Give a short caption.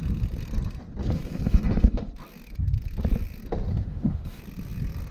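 Mountain bike riding a forest trail: a steady rolling rumble from the tyres on the dirt, with frequent rattles and clicks from the bike over bumps.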